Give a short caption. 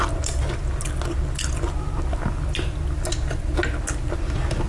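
Close-miked chewing with many quick, wet mouth clicks and smacks.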